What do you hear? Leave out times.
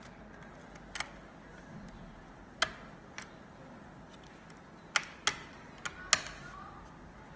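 Plastic snap clips of an Acer Aspire E5-573G laptop's case clicking loose one by one as the casing is pried apart with a plastic card: about seven sharp clicks, irregularly spaced.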